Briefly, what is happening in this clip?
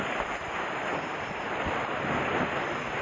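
Sea waves washing and breaking against concrete breakwater tetrapods.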